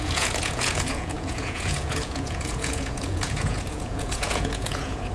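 Foil wrapper of a trading-card pack crinkling and tearing as it is opened, in a run of quick irregular crackles that die down about five seconds in.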